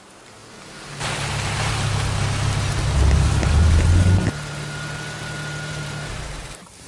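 Honda Civic car driving up and pulling to a stop: its engine sound rises and grows loud, drops abruptly about four seconds in, then runs at idle with a thin steady whine until it cuts off near the end. A few clicks follow.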